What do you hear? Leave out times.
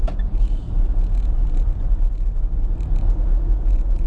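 Car cabin noise while driving: a steady low rumble of engine and tyres on the road.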